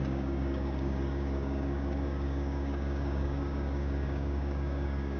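John Deere 1025R compact tractor's three-cylinder diesel engine running at a steady speed, pulling a one-row corn planter unit through tilled soil.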